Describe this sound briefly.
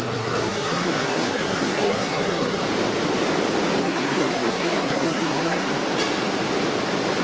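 Manila MRT Line 3 train running, a steady rumble and hiss.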